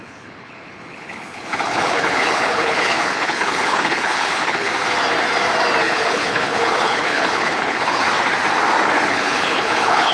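SBB ICN tilting electric train, two units coupled, passing close at speed. A rush of wheels on rail and air swells in suddenly about two seconds in, holds steady with a faint whine, then falls away near the end.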